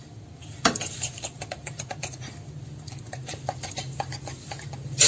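Metal fork tapping and scraping against a nonstick frying pan while breaking up and stirring bread pieces in egg: a run of small irregular clicks, with a short louder noise near the end.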